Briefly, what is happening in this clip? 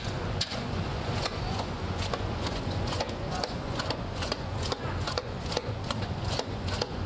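A metal spoon knocking and scraping against a metal cooking pot as chopped beef, onions and garlic are stirred.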